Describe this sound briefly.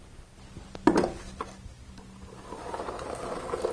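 Pencil scratching along a metal combination square as a line is drawn on an OSB panel.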